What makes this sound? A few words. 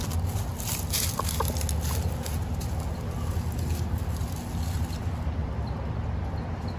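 chicken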